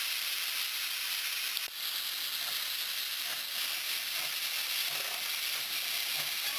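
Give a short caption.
SE&CR C Class steam locomotive No. 592 hissing steam strongly as it moves slowly off.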